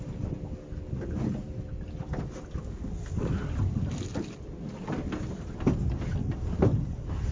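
Wind buffeting the microphone and small waves slapping against the hull of a drifting aluminium boat, with scattered knocks on the hull, the sharpest about five and a half and six and a half seconds in.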